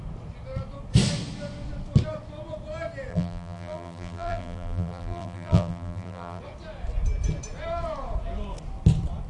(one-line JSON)
{"title": "Lokomotiva Holešovice Football field. Praha, Česká republika - Training with coach", "date": "2013-07-18 13:07:00", "description": "Training of local football match.", "latitude": "50.11", "longitude": "14.45", "altitude": "192", "timezone": "Europe/Prague"}